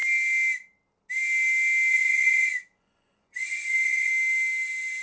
Sound effects > Objects / House appliances
WHSTMech-Blue Snowball Microphone, CU Whistle, Metropolitian, Blow Nicholas Judy TDC
A metropolitian whistle blowing.